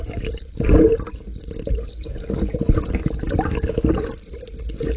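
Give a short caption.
Muffled water sloshing and bubbling around a camera held just under the water's surface.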